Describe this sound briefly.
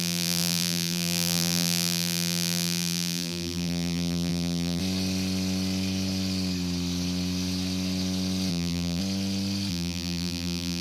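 Portable fire pump's engine revving hard, its pitch rising and falling.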